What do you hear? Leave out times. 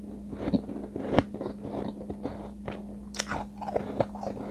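Refrozen shave ice being bitten and chewed close to the microphone: dense, irregular crisp crunches and crackles as the icy chunks break in the mouth. A steady low hum sits underneath.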